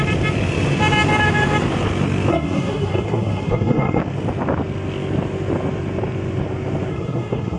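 Motorcycle engine running with road and wind noise while riding. A vehicle horn toots about a second in and lasts under a second.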